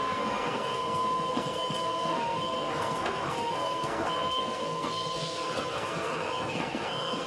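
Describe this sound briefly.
A live noise-rock duo: heavily distorted electric guitar noise and amplifier feedback with drums, a dense, loud wall of sound. Held whining tones run through it.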